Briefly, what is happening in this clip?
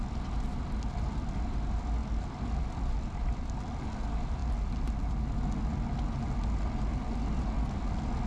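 Steady low rumble of wind on the camera microphone and tyre noise while riding an early-1970s Peugeot UJ-10 ten-speed road bicycle, with a few short sharp clicks.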